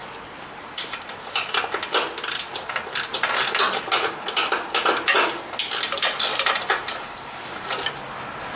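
Hand wrench on the small nuts of a tractor's dash-mounted temperature gauge: a run of quick, irregular metallic clicks and clinks that thins out near the end.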